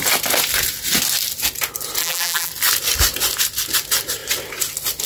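Aluminium foil crinkling and crackling irregularly as it is pressed and crimped down by hand over a jar lid.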